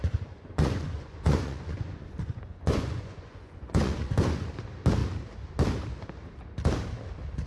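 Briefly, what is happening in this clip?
Aerial fireworks bursting in rapid succession.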